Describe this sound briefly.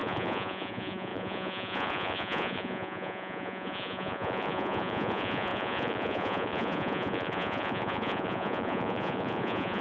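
Small motorboat under way at speed.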